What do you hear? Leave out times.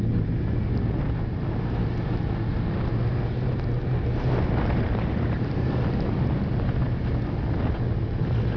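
Snowmobile engine running steadily as the sled rides along a snowy trail, with a constant low drone. Wind noise on the microphone mixes in.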